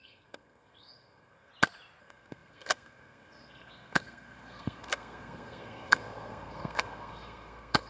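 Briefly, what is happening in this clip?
Adventure Force Blitz 6 foam-dart revolver by Buzzbee being primed and fired round after round. It gives a string of sharp plastic snaps.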